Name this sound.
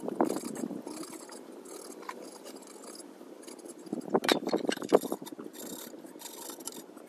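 toothbrush scrubbing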